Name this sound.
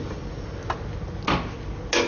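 coffee machine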